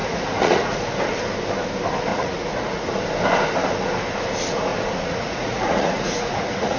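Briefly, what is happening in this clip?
Kintetsu electric train running, heard inside the front car.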